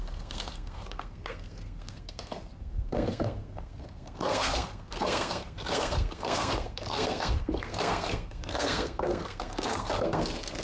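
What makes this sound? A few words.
slime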